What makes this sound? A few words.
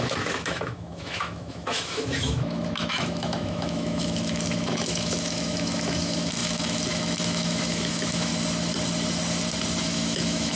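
frying pan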